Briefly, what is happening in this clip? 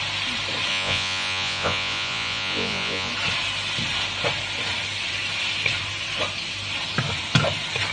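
Minced chicken sizzling in a hot wok with oyster sauce just added, a steady frying hiss while a spatula stirs it. Occasional knocks and scrapes of the spatula on the pan.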